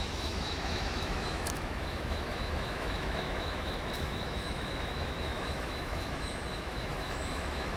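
Steady low rumble of train-station ambience, with a faint high-pitched tone pulsing about three times a second.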